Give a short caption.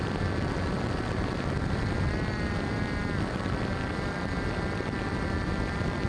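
DJI F550 hexacopter's six brushless motors and propellers droning in flight, heard through the camera mounted on the craft, with their pitch drifting up and down as the throttle changes.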